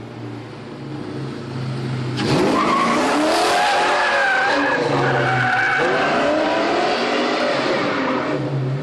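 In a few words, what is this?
car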